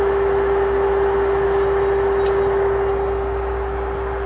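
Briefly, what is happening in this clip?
A steady drone.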